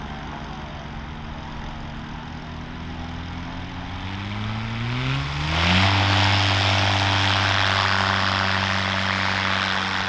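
Viking 195 aircraft engine (a turbocharged Honda Accord engine) and its propeller, running at low power, then about four and a half seconds in winding up in pitch to full takeoff power. It stays loud and steady at full power with strong propeller noise, and the pitch drops a little near the end.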